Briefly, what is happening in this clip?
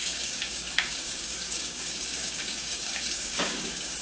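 Cornmeal-breaded bluegill fillets frying in hot oil: a steady sizzle with fine crackles.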